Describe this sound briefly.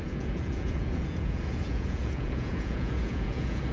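Steady low rumble of engine and tyre noise heard inside the cabin of a moving car.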